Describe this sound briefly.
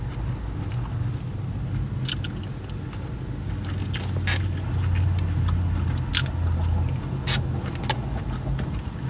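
Close-up chewing and biting of a person eating chow mein and fried takeout food, with scattered short sharp clicks and smacks, over a low steady hum.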